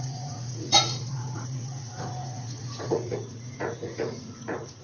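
Water with peas and tomato simmering in a nonstick kadai, with a single sharp knock about a second in. From about three seconds in, a wooden spatula stirs the mixture in quick strokes, roughly three a second.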